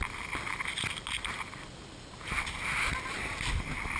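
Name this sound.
camera handling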